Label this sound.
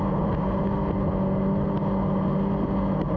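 motorboat engine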